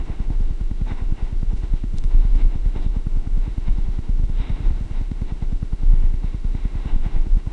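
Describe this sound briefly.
Wind buffeting the camera microphone as a continuous low, fluttering rumble.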